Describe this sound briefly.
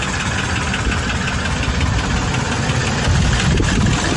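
A Dodge Ram 2500 pickup's engine idling under uneven low rumble.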